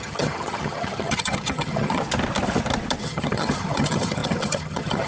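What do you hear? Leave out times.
Scattered, irregular clicks and knocks of a plastic-cased Victron SmartSolar MPPT 100/20 solar charge controller being pushed back into its mounting and fastened with a screwdriver, over a low steady hiss.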